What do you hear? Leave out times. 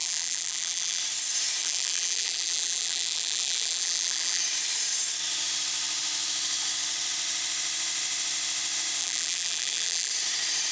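Belt grinder running steadily while a steel knife blade is held to the abrasive belt, free-grinding the bevel.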